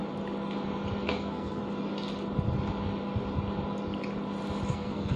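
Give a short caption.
Steady electrical hum, with soft chewing and eating sounds from a woman eating rice and chicken by hand.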